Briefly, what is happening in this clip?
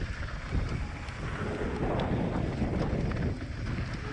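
Wind buffeting the microphone in surges on a mountain-bike ride down a trail, with low rumble and scattered sharp rattles and clicks.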